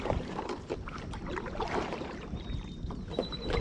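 Kayak paddle strokes splashing and dripping in lake water as the kayak is paddled along, over a low rumble of wind on the microphone. A thin, steady high note joins from about three seconds in.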